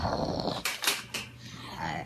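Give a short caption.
Animal-like growling from a haunted house dark ride's spooky effects.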